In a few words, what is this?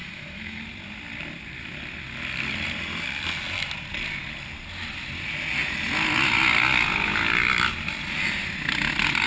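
dirt bike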